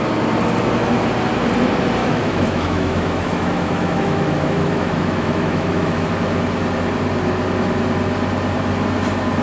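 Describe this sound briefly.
Scania K230UB city bus's rear-mounted diesel engine running under way, heard from inside the passenger cabin over the steady hum of the air conditioning.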